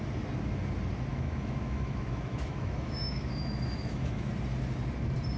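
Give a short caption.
MTR M-Train heard from inside the car: a steady rumble of wheels and running gear, with a motor tone falling in pitch as the train slows.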